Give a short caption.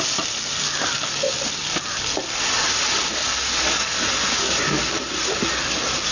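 Ground onion-and-chilli masala paste sizzling in hot coconut oil in a steel pot. A metal spoon scrapes and clicks against the pot as the paste is stirred.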